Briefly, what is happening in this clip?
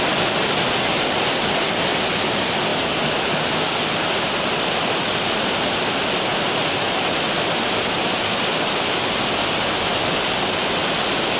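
Fountain water jets falling and splashing into the basin, a steady, even, hissing rush with no breaks.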